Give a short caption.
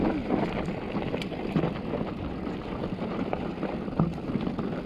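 2021 Polygon Siskiu N7 mountain bike riding a dirt trail: steady tyre noise over dirt and rock, with scattered clicks and rattles from the bike.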